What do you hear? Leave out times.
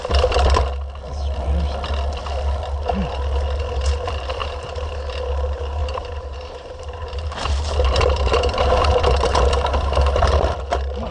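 Mountain bike ridden fast down a dirt forest trail: a steady low rumble under the clatter and rattle of the bike jolting over rough ground, with scrapes as brush and palm fronds brush past.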